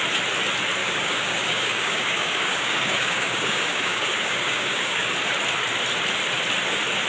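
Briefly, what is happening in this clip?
Heavy rain pouring down steadily, splashing on the ground and into basins already brimming with rainwater.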